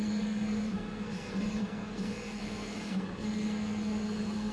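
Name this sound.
3D printer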